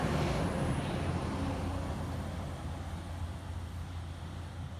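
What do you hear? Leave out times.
NJ Transit multilevel passenger coaches rolling past with steady wheel and rail noise, pushed by an ALP-45DP dual-mode locomotive running on diesel.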